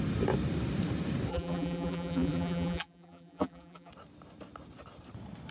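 Sharp clicks and knocks of a surfboard fin being handled and slid into the board's plastic fin box, the loudest about a fifth of half a second in, over steady background noise. The noise cuts off suddenly about halfway through, leaving a quiet stretch with one more click.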